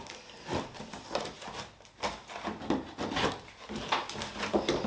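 A cardboard box being opened and unpacked: irregular rustling and scraping of cardboard and paper packing, with light knocks.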